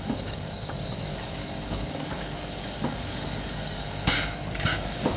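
Class 03 steam locomotive 03 2155 moving slowly under steam, with a steady hiss. A sharp steam chuff comes just after the start, then two more in quick succession near the end, with a few soft knocks in between.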